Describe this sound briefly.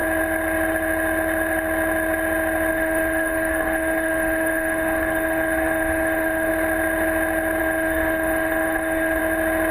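A steady, unchanging hum made of a few constant tones.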